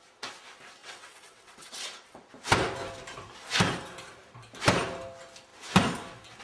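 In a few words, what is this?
umbrella strikes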